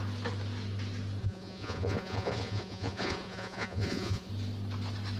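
Blister-packed Hot Wheels cards being handled and stacked: scattered light clicks and rustles of card and plastic packaging, the loudest a little past the middle, over a steady low hum.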